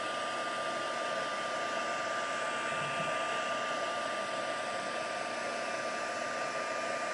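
Handheld craft heat tool (embossing heat gun) blowing steadily, drying wet watercolour paint on a card: an even rush of air with a thin, steady whine.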